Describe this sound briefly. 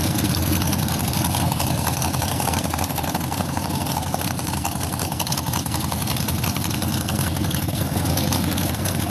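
Drag car engine running close by, a steady loud low rumble, with people talking.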